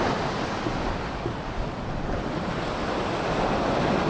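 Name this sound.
sea waves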